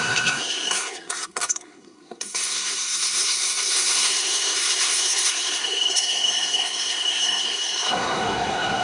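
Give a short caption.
TIG welding arc on a small steel bracket: a steady hiss with a thin, high, even whine, held for long stretches.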